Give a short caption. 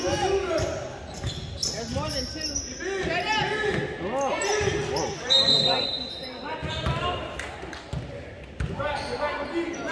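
Basketball bouncing on a hardwood gym floor amid the overlapping voices of spectators and players, all echoing in a large gymnasium.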